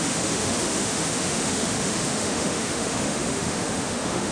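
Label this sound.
wind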